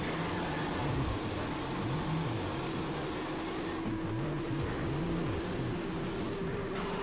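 Many screamer videos playing over one another at once: a loud, dense, unbroken wall of mixed noise, with low tones that rise and fall about once a second and a few steady high tones.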